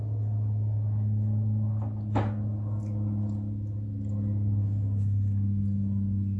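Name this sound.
metal tray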